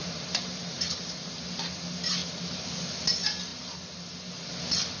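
Vegetables (peas, tomato, capsicum) sizzling as they fry in a metal kadhai, stirred with a spatula. There is a steady frying hiss, with a scrape of the spatula against the pan about every second.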